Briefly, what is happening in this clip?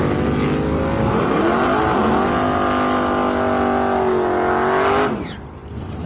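Drag-racing car making a pass at full throttle: the engine note climbs in pitch, breaks at each gear change and climbs again.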